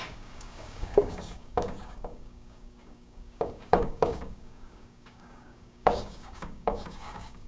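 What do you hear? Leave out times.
Dry-erase marker writing on a whiteboard: a series of short, irregularly spaced strokes and taps of the marker tip as letters are written.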